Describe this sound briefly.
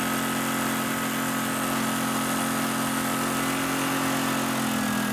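Small single-cylinder engine of a Yamaha EF2800i generator running steadily on gasoline vapor fed through a hose and ball valve.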